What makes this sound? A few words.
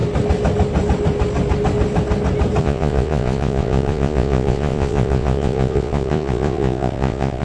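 treadmill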